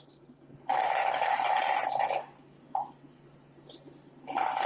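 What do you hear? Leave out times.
A child slurping a drink through a plastic straw: two long noisy slurps.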